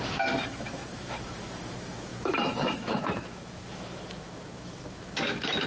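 Light clinks and taps of a serving dish and utensils as tomato roses are arranged on a platter of rice, in three brief clusters: about half a second in, around two and a half to three seconds, and near the end.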